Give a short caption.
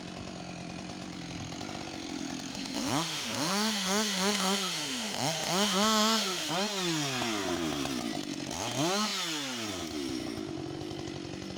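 Husqvarna 560 XP two-stroke chainsaw running steadily at idle.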